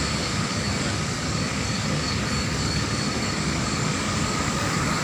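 Steady machinery rumble with a faint constant high-pitched whine.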